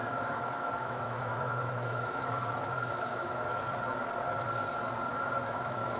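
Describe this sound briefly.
Floor buffer screening a Brazilian cherry hardwood floor before a recoat: a steady motor hum with a constant high whine, its dust-collection hose attached.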